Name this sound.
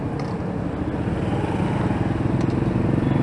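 motorcycle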